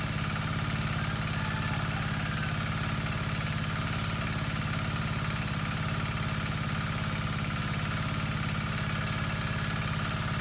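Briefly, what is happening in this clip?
A small engine running steadily at one even speed, with a constant hum and no change in pitch or level.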